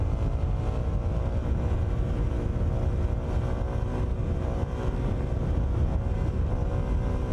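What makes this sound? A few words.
motorcycle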